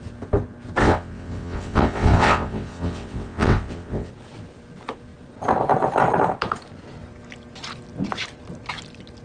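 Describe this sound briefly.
Scattered clicks and knocks of kitchen utensils and dishes being handled on a tiled counter.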